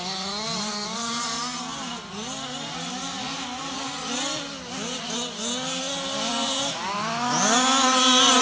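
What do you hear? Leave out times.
Small two-stroke petrol engines of several 1/5-scale RC cars revving up and down as they are driven, their pitches overlapping and swelling louder at a few close passes.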